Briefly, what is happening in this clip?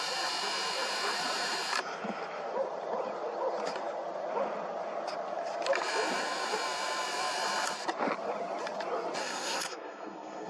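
Lens zoom motor of a superzoom camera whirring in two runs.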